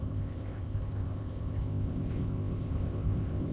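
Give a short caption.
Drivetrain whine of a 1992 Mercedes-Benz O405 city bus, from its ZF 5HP500 automatic gearbox and rear axle, rising slowly in pitch as the bus gathers speed over the steady low rumble of its OM447h diesel, heard inside the cabin over the wheel arch.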